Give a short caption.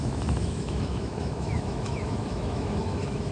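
Steady low outdoor rumble.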